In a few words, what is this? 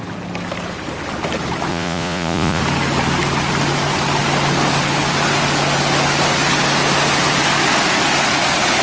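fish splashing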